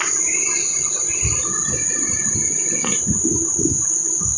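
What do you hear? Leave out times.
Riding noise from a bicycle-mounted camera.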